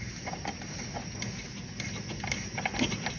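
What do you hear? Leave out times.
Ratchet wrench clicking in short irregular runs as the crankshaft of a first-generation MINI Cooper four-cylinder engine is turned over by hand, bringing cylinder two up to the top of its compression stroke for a leak-down test.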